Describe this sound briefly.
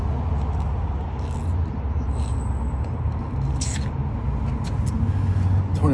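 Steady low rumble of road traffic and motor vehicles, swelling and easing as cars pass.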